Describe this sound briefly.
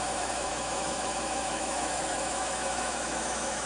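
Shop dust collector and bandsaw running.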